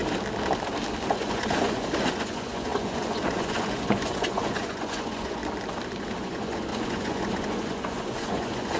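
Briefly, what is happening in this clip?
Toyota Land Cruiser 120 driving on an unpaved forest track, heard from inside the cabin.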